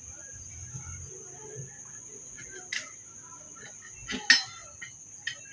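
A PCP air rifle's action is handled, giving three sharp clicks, the loudest about halfway. A steady high-pitched insect drone runs underneath.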